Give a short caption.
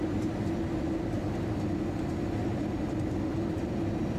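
Cabin noise of an Airbus A320-232 with IAE V2500 engines landing: a steady engine and airflow noise with a constant hum.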